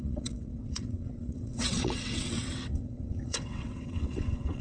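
Baitcasting rod and reel being handled: scattered small clicks, a hissing rush lasting about a second starting about two seconds in, and one sharp click about a second later, over a steady low hum.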